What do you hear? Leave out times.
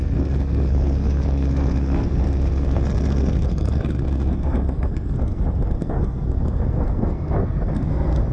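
Motorcycle engine running at a steady cruise, with wind rushing over the microphone.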